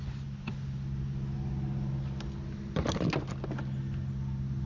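Steady low mechanical hum from a 2012 Jeep Wrangler's engine bay, with a short burst of loud clicking and rattling about two and a half seconds in.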